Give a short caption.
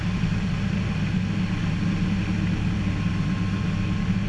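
Ikarus C42B microlight's engine and propeller running steadily on the approach to land, heard from inside the cockpit as a constant drone.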